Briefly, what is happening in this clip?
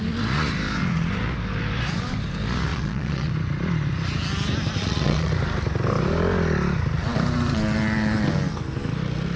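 Motocross dirt bike engine heard from the rider's helmet camera, its pitch rising and falling as it accelerates and backs off along the track.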